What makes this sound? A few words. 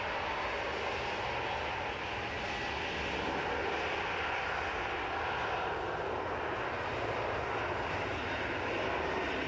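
jet airliner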